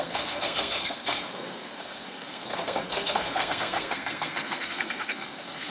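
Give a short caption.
Excavator-mounted hydraulic breaker hammering rapidly on the concrete of an overpass, over the running diesel engines of the demolition excavators.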